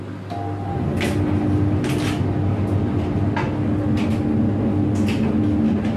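Steady machine hum from a running laundry appliance, with a few sharp knocks and clatters as laundry and a plastic basket are handled.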